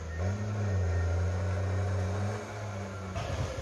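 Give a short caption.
Crawler tractor's diesel engine working steadily under load as it pushes soil and stumps with its blade.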